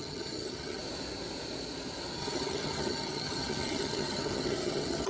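Outdoor propane burner running with a steady rushing noise under a skillet. About five seconds in there is one sharp metal clank with a brief ring.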